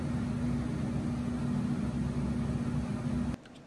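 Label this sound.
water pouring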